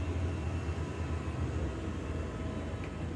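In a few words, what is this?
bus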